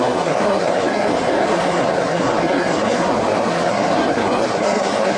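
Scania L94UB single-deck bus with a DC9 diesel engine, heard from inside the passenger cabin while under way: the engine runs at steady revs together with road and body noise.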